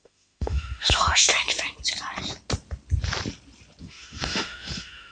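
A person whispering close to the microphone in breathy, unvoiced bursts, starting about half a second in.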